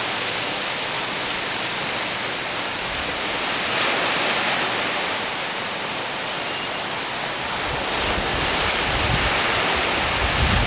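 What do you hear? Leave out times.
Strong wind blowing across a camcorder's built-in microphone.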